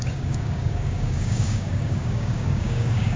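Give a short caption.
A steady low mechanical rumble with a hum, and a few faint clicks over it.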